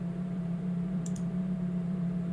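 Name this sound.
computer clicks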